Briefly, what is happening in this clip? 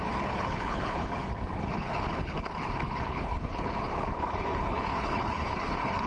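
Go-kart running at speed around a track.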